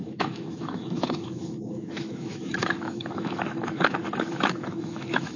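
Dogs working puzzle feeders: irregular clacks and knocks as they nose and paw at the plastic and wooden pieces, with chewing on the food they get out, over a steady low background noise.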